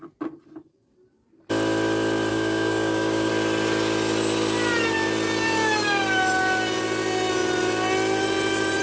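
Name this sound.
router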